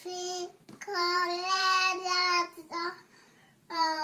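A toddler singing long, steady, high notes in three or four phrases with short breaks between them. The longest note is held for about a second and a half.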